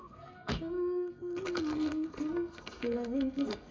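A woman humming a tune in held, steady notes while handling a deck of tarot cards, with a sharp card snap about three-quarters of a second in and lighter card clicks after.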